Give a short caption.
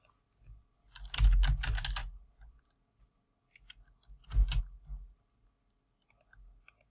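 Typing on a computer keyboard in three short bursts of rapid keystrokes, with a few faint scattered clicks in between and afterwards.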